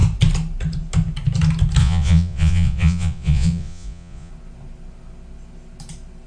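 Typing on a computer keyboard: a quick run of keystrokes for about four seconds, then it stops. A single faint click follows a couple of seconds later.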